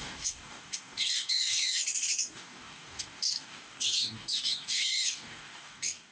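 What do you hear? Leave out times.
African lovebirds in a wire aviary giving repeated high-pitched calls, with wings flapping, as one is caught by hand.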